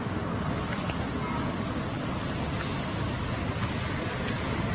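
Steady outdoor background noise: a low rumble with an even hiss above it, and a few faint ticks.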